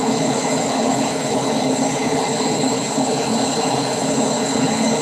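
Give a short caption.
Rotronics Flow Scan variable-speed flow bench blower running steadily: a rush of air with a high whine over it. It is drawing air through a stock Kawasaki Z1000 air filter, holding a set pressure of 1.5 inches of water while the airflow is measured.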